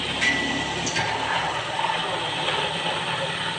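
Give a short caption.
Cordless drill running as it bores a hole through a steel carrying channel for a rivet.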